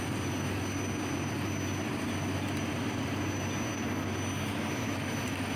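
Portable on-site shaft-machining rig running on a cement crusher shaft: its electric gear motor turns the tool cage through a chain drive while the cutter takes a skim pass on the journal, giving a steady machine noise with a constant low hum.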